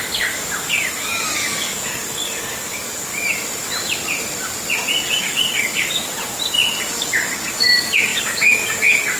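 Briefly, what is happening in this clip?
Several small birds chirping and twittering.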